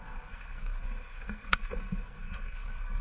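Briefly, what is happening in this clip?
Whitewater kayak being paddled down a river: water splashing against the hull and paddle blades, with a few sharp knocks.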